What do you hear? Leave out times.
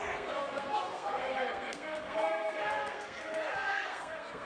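A crowd of spectators shouting and talking over one another in a large hall, with a few sharp smacks of gloved punches landing.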